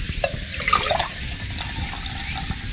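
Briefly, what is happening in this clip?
A black metal camping kettle being filled with water and handled: scattered clinks and knocks as the lid goes back on and the wire handle is raised.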